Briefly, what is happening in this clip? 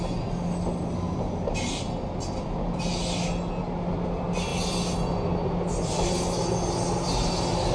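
Stainless-steel passenger cars rolling slowly past at close range, a steady rumble of wheels and running gear.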